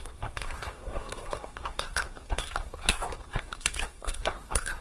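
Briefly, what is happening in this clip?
Close-miked ASMR eating: chewing and biting mouthfuls of chicken biryani and curry-coated chicken eaten by hand, with many short mouth clicks throughout.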